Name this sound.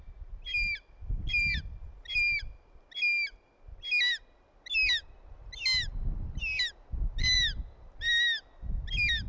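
eagle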